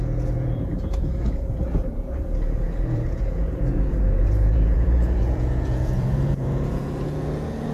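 Moving car heard from inside the cabin: a steady low engine and tyre rumble, a little louder about four and a half seconds in.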